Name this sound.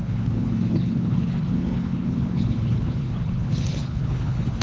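airsoft gun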